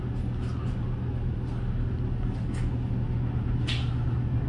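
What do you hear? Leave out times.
Footsteps in high-heeled shoes on a hard floor: a few scattered light taps.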